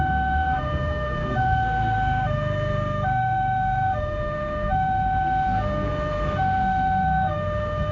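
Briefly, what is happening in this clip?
Railway level-crossing warning alarm sounding: a two-tone signal alternating evenly between a higher and a lower pitch, repeating without a break. It signals that the barrier is closed and a train is about to pass.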